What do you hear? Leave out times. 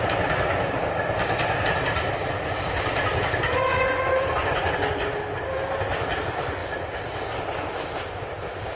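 Diesel locomotive hauling passenger coaches past.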